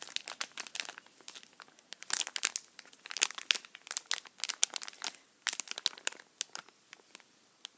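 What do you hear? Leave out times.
Red soft-plastic pack of Mr Sheen surface wipes being crinkled and squeezed in the hands: dense runs of sharp plastic crackling, broken by a few short pauses.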